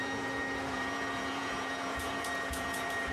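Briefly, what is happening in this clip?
1971 Hoover Junior 1354A upright vacuum cleaner running steadily with a constant whine, sucking through its hose and crevice nozzle.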